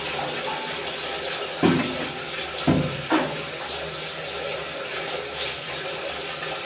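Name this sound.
water tap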